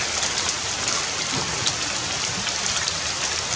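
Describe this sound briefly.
Steady rain falling, a dense continuous hiss of drops.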